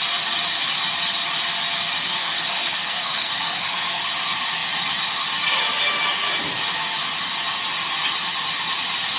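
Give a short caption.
Large vertical band saw running and ripping wooden planks as they are fed through: a steady high whine over a hissing mechanical noise, with a few sharp knocks along the way.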